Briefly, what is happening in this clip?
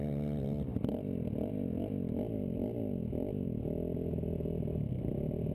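Dirt bike engine running under load as it is ridden.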